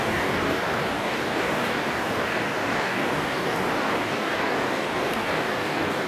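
Rain falling steadily, a dense, even hiss.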